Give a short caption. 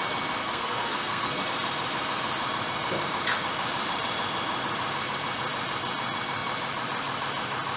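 Concrete saw cutting through a reinforced concrete bell tower wall, a steady, unbroken whining drone with no change in pitch.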